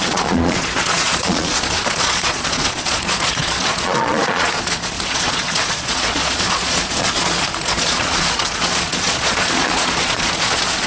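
Thin plastic gloves and a plastic sheet crinkling and rustling as hands press and work a food paste, a dense crackle of small clicks, louder for a moment about four seconds in.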